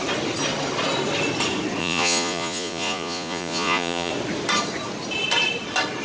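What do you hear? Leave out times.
Two flat steel kata-kat blades scraping and knocking on a large flat griddle as offal is pushed around, with sharp metallic clanks at irregular moments over a steady hiss.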